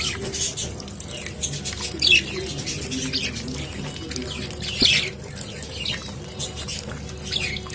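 A group of budgerigars chirping: many short, quick calls one after another, with two louder calls about two and four and a half seconds in.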